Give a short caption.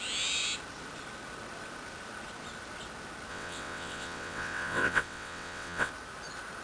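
Nuttall's woodpeckers foraging on eucalyptus bark.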